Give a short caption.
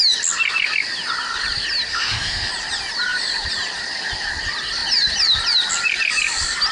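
Wild bush chorus.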